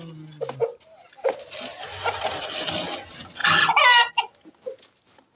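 Chickens clucking and squawking, with the loudest squawk about four seconds in.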